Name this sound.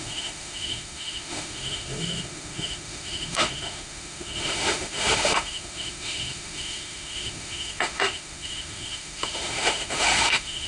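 cricket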